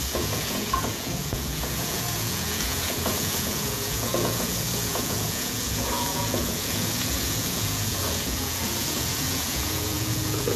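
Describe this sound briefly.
Green beans, shallots, garlic and chilies sizzling in hot oil in a wok, stirred and tossed with a spatula that scrapes and now and then knocks against the pan.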